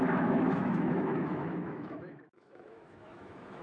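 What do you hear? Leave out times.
Hawker Hunter jet flying its display.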